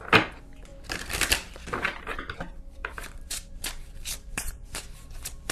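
A tarot deck being shuffled by hand: a quick, uneven run of card flicks and slaps.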